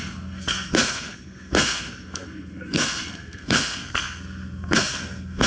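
Seven sharp gunshots fired one at a time at an irregular pace, about one a second, with a steady low hum underneath.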